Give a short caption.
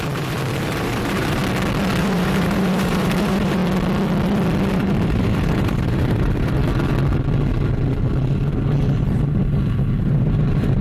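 Vega rocket's solid-fuel first-stage motor at liftoff: a loud, steady rush of noise with a low rumble underneath.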